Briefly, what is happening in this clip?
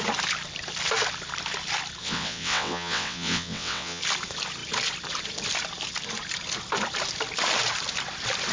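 Muddy water being bailed out of a shallow pool with a plastic bucket and basin.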